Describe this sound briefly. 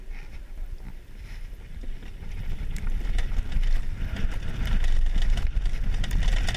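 Downhill mountain bike descending a rough dirt trail: a dense low rumble of wind buffeting the on-board camera microphone and tyres on dirt and gravel, with scattered sharp clicks and knocks from the bike over bumps.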